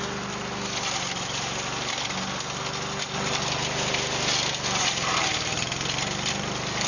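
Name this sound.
lawn mower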